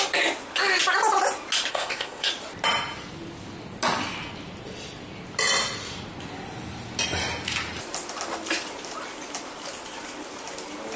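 Eating at a plate of kori rotti (crisp dried rice wafers) and chicken curry: short clinks and crunches, busiest in the first couple of seconds, then a few isolated clicks.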